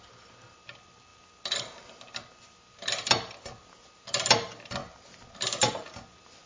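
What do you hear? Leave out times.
Socket ratchet clicking in short runs with pauses between, as lock nuts are snugged on the bolts that hold the blades of a Jiffy STX ice auger cutting head; they are not yet fully tightened.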